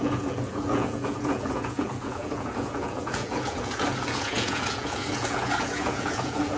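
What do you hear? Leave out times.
Meat grinder running with a steady hum, its auger crushing whole eggs and forcing the wet egg mush through the hole plate with a continuous squelching grind.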